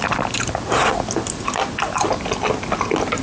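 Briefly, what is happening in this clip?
Close-miked chewing and biting of wild raspberries: a dense, continuous stream of small crunching clicks.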